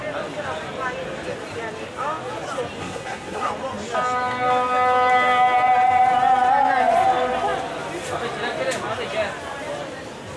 Dalyan Belediyesi, Dalyan/Ortaca/Muğla Province, Turkey - Call to Prayer heard from the market
Call to Prayer heard from the market.
(Recorded w/ AT BP4025 on SD 633)